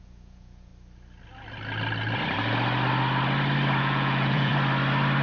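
Station wagon doing a burnout: after near silence, about one and a half seconds in, the engine comes up to high revs and holds steady while the rear tyre spins and screeches on the pavement.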